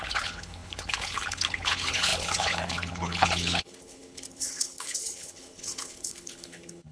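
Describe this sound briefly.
Hands washing a whole fish in a stainless steel bowl of water: irregular splashing, sloshing and dripping over a steady low hum.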